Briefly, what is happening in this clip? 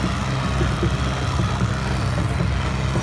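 Farm tractor's diesel engine running steadily as the tractor spins in tight circles on loose dirt.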